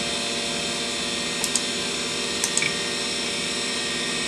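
Steady hum of running computer equipment, with a few light mouse clicks: one at the start, one a little before two seconds, and two close together near the three-second mark.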